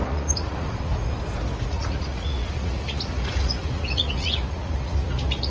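Goldfinches giving short, faint, high chirps, scattered and with a little cluster of them about two-thirds of the way through, over a steady low background rumble.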